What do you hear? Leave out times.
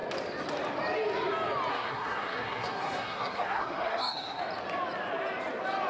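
Gymnasium crowd din during a high school basketball game: many voices talking and calling out at once, echoing in the hall, with a basketball being dribbled on the hardwood floor.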